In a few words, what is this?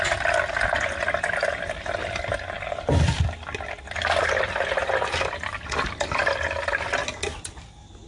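pouring liquid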